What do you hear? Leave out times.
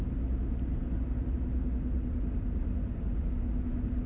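Steady road noise inside a moving car's cabin: a low rumble of engine and tyres on wet pavement with a constant drone.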